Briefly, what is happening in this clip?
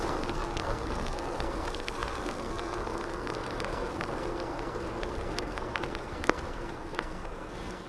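Bicycle tyres hissing over wet asphalt while riding, mixed with wind noise, a faint steady hum and scattered sharp ticks.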